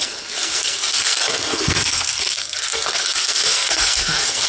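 Plastic bubble wrap crinkling and crackling as hands pull a wrapped bundle out of a cardboard box and handle it, with a couple of soft thumps about two and four seconds in.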